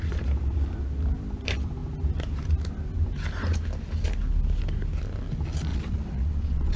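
Glossy catalogue pages being turned and handled by hand: a few brief, crisp paper rustles and flaps, irregularly spaced, over a faint low hum.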